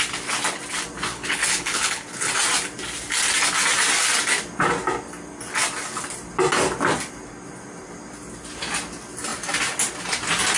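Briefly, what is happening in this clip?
Plastic food packets rustling and crinkling in scattered bursts as they are handled.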